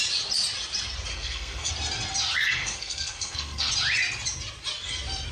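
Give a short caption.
Mixed small aviary birds chirping and twittering.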